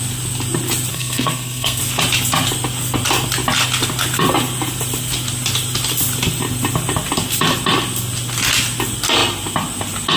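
Fingers and palm patting and pressing a soft, oiled, green-gram-stuffed maida dough round flat on a plastic sheet: irregular soft slaps with crinkles of the plastic, over a steady low hum. The sound cuts off abruptly near the end.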